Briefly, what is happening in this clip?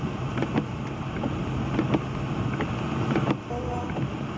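Inside a car driving on a snow-covered road: steady engine and road rumble with frequent small knocks and clicks.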